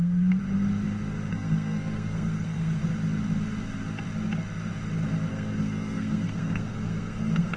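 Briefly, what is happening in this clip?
Flying inflatable boat's engine and pusher propeller running steadily under power as the hull skims the water, heard from a camera on the craft.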